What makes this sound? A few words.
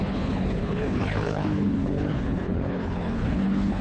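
ATV engine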